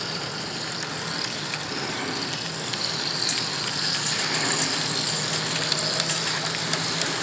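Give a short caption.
N scale model trains running on the layout.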